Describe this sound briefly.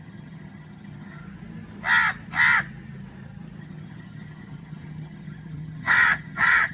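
House crows cawing.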